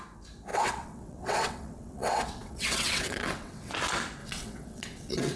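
A run of short, soft breathy puffs, about one every three-quarters of a second. Partway through, a paper picture-book page is turned.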